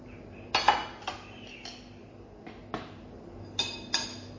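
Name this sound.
dishes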